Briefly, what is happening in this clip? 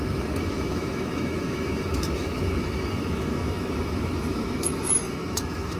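Steady low rumble with occasional light clicks and scrapes of a steel ladle stirring sauce in a metal kadai.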